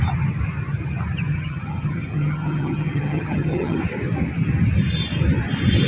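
A cow grazing: grass being bitten off and chewed in soft, irregular crunching clicks, over a low, uneven rumble.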